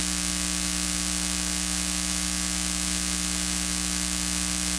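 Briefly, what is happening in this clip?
Steady, low-level electrical mains hum with faint hiss, unchanging throughout. The aircraft itself is not heard.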